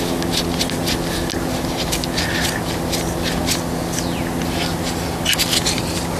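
Low, steady electrical hum with a few faint, sharp clicks scattered through it.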